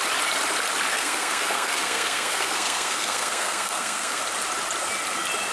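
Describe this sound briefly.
Flowing creek water rushing steadily, an even hiss that eases slightly over the stretch.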